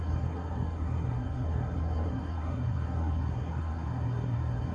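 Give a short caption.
A steady low rumble.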